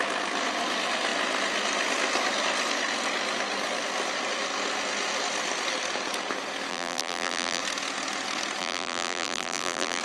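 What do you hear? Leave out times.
An Avro Lancaster's four Rolls-Royce Merlin V12 engines running as the bomber taxis along the runway.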